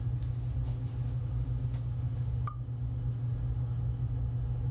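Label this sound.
faucet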